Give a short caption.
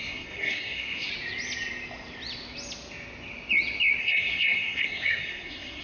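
Birds chirping and calling.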